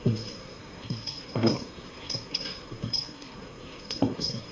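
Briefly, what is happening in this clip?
A kitten's paws thumping and skittering on a hardwood floor as it pounces at a feather wand toy: a scatter of light taps with three stronger thumps.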